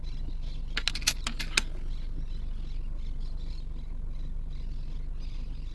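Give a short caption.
Steady low rumble of handling and wind noise on a rifle-scope camera.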